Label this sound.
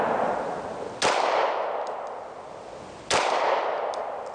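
pistol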